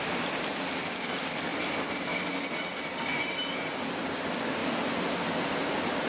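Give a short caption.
EP09 electric locomotive and its passenger coaches braking to a halt.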